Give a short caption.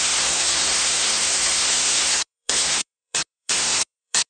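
Loud, steady static hiss, brightest in the treble, broken by abrupt dead-silent dropouts.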